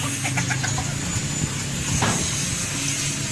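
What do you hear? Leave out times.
Rooster crowing.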